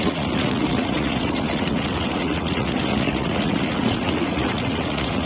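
Bamboo train (norry) running along the rails: a steady engine drone mixed with the rattle of the wheels on the track and wind on the microphone.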